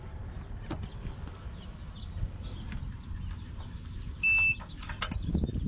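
Clamp multimeter's continuity beeper gives one short high beep about four and a half seconds in, as the test probes make contact across the RV water heater's electric heating element terminals. The low resistance of the intact element is what sets the beep off. Sharp clicks of the probes scraping on the terminals sound around it, over steady low background noise.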